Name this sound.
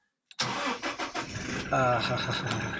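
car engine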